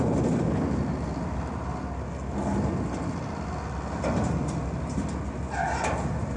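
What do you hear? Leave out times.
Wheel loader tearing apart a toppled corrugated-steel grain bin: loud, continuous grinding, scraping and crunching of sheet metal.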